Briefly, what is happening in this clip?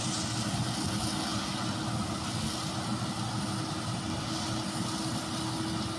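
Claas Tucano combine harvester working in the crop, its engine and threshing gear running steadily with a constant hum.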